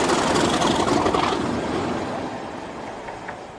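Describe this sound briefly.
Class 37 diesel locomotive, its English Electric V12 engine running as it hauls a short train of coaches past.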